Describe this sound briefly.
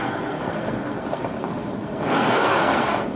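A woman's audible breath during a held yoga pose.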